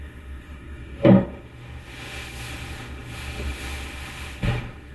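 Plastic toilet seat lid on a Kohler toilet being raised and lowered: a loud clack about a second in, faint rubbing, then a lighter knock near the end.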